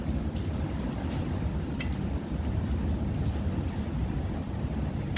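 A steady low rumbling noise with a few faint, sharp clicks of small metal parts as the oil strainer screen, spring and cap are handled and fitted back into a Honda Ruckus engine.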